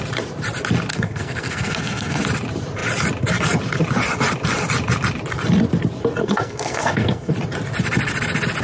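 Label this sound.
rubbing leather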